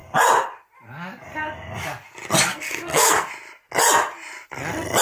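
Corgi barking repeatedly: about five loud, sharp barks roughly a second apart. These are attention-seeking barks aimed at its owners.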